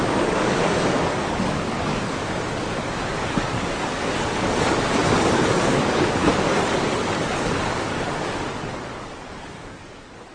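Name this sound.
waves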